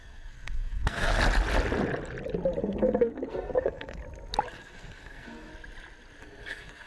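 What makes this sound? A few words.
water splash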